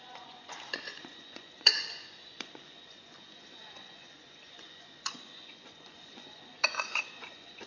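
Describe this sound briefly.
Metal spoon clinking against a ceramic plate of stir-fried frogs in scattered, quiet taps.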